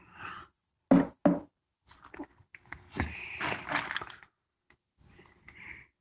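Two dull knocks about a second apart: a rusty iron railroad spike set down on a carpeted floor. A stretch of rustling handling noise follows.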